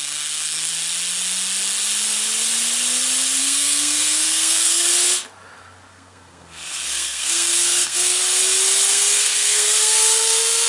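Hiss of breath blown hard across a small levitating piece in a liquid-nitrogen-cooled superconductor-and-magnet setup to spin it, with a tone that climbs steadily in pitch as it spins faster. The blowing breaks off for about two seconds midway, then resumes, and the tone climbs again.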